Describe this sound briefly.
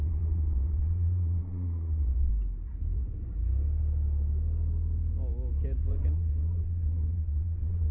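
1917 Hudson Super-Six's straight-six engine running under way, heard from the open cockpit.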